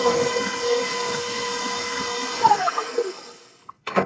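KitchenAid stand mixer running with a steady motor whine as its flat beater mixes cake batter in a stainless bowl, then switched off about two and a half seconds in, the whine falling in pitch as the motor winds down to a stop.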